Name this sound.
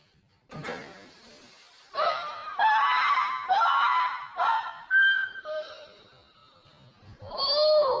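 bottle flip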